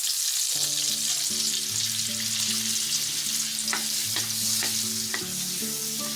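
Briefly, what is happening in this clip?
Butter sizzling as it hits a hot oiled wok.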